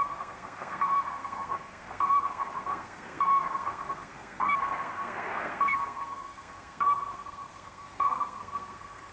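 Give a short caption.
ASDIC sonar pings.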